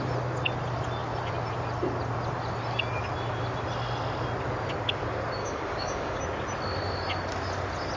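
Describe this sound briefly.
Marsh ambience.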